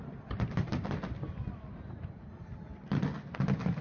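Aerial fireworks shells bursting in rapid volleys of sharp cracks and crackles over a low rumble, with one cluster about half a second in and a second, louder one near the end.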